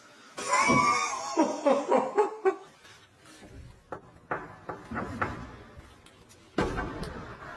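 A person laughing in a quick run of short peals for about two seconds, then scattered knocks and clicks, and a sudden louder noise near the end.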